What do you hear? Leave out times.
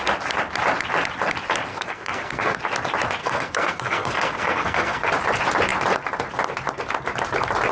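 Audience applauding: dense, steady clapping from many people in a cinema auditorium.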